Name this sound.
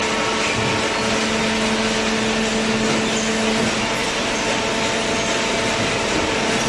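hydraulic baler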